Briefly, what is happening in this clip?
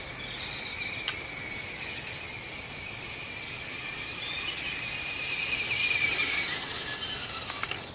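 Radio-controlled truck's electric motor whining.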